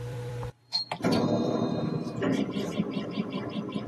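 Laser cutter's stepper motors driving the laser head through an engraving pass with the laser off, a faint whirring that picks up a regular pulse of about five or six strokes a second, two and a half seconds in. Before that, a steady low hum breaks off suddenly in a short cut.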